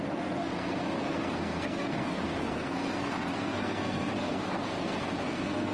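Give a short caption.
Case 1650M WT crawler dozer working under load, its diesel engine running steadily while the steel tracks clatter as the blade pushes rock and dirt.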